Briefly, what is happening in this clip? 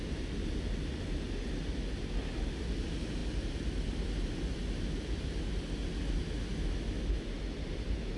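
White water of a river below a dam rushing steadily, a continuous low rumble with no breaks.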